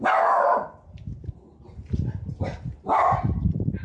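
A dog barking twice, two loud single barks about three seconds apart.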